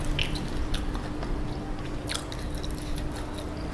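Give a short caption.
Close-up chewing of sauce-coated fried chicken: wet mouth sounds with scattered short sticky clicks and crackles.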